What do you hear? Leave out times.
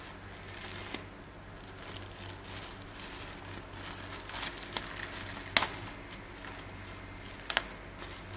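Clear plastic packaging bag crinkling and crackling as hands open it and draw out a fabric eye mask. The crackles come irregularly.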